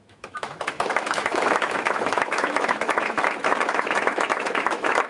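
Audience applauding: many people clapping, starting up about half a second in and keeping up steadily.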